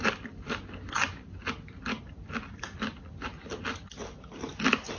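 Doritos Ultimate Cheddar tortilla chips being chewed: faint, irregular crunching, several crunches a second.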